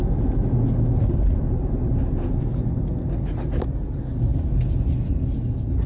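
Low, steady rumble of a car heard from inside its cabin, with one brief click about three and a half seconds in.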